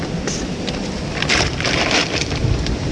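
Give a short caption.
Wind blowing on the microphone over a low rumble of surf against the rocks, with scattered bursts of rustling and crinkling from a plastic bag being handled and footsteps scuffing on rock.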